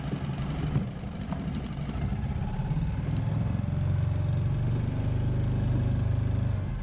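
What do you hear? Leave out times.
Small boat's outboard motor running steadily as the boat moves along, with a few short clicks.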